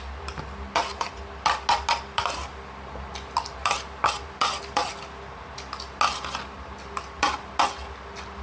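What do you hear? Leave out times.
A spoon clinking and scraping against a dish in quick runs of sharp taps as food is scooped up.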